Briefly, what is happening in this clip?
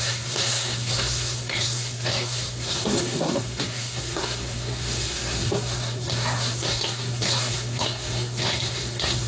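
Crab being stir-fried in tamarind sauce in a pan: sizzling, with knocks and scrapes of a utensil against the pan, over a steady low hum.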